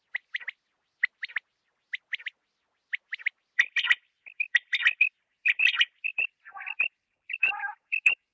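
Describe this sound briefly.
Common quail calling over and over.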